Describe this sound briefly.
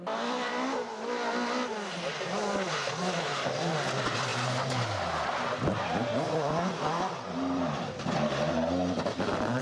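Rally cars driven flat out past the spectators one after another, engines revving high and dropping back through gear changes as they brake and accelerate through the bends, with some tyre noise.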